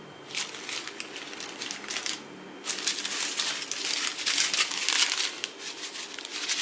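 Small zip-lock plastic bags of square resin diamond-painting drills crinkling as they are handled and picked up. The crinkling starts about half a second in, pauses briefly, then goes on busily to the end.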